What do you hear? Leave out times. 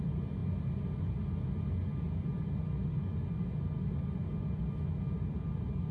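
Steady cabin noise inside an Embraer 195 airliner descending toward landing: an even, loud rumble of airflow and the General Electric CF34 turbofan engines, with faint steady whining tones above it.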